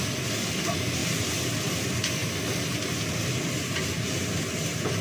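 Kitchen range hood extractor fan running with a steady low rushing noise, with one light click a little over one and a half seconds in.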